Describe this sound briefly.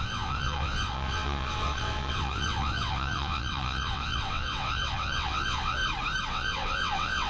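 Emergency vehicle siren heard from inside the cabin, mostly on a fast yelp.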